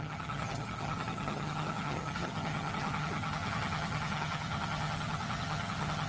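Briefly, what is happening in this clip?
Tractor engine running steadily as it pulls a heavy bundle of cut branches across a field.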